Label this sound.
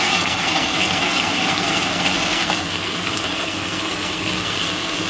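simmering curry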